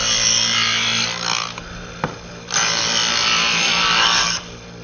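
Chef's Choice electric knife sharpener running with a steady motor hum while the steel blade of an old hand-made knife is drawn through its medium-grit slot: two gritty grinding strokes of about two seconds each, with a short click between them. This is the second stage, honing after the coarse wheel has rebuilt the edge.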